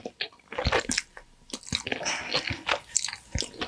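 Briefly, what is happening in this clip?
Close-miked wet chewing and mouth smacks of someone eating creamy shrimp fettuccine alfredo: many quick, irregular sticky clicks.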